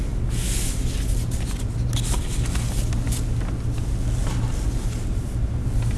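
Paper and book pages rustling as they are handled close to a microphone, with scattered small clicks and one sharp tap near the end, over a steady low hum.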